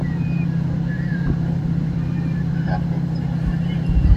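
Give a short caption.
A steady low hum under faint background noise.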